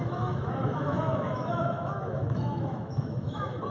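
A basketball being dribbled on a gym floor, under continuous spectators' chatter.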